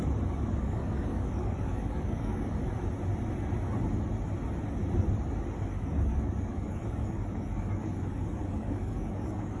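Steady low rumble of road and wind noise from inside a moving car, loudest at the start and easing off a little.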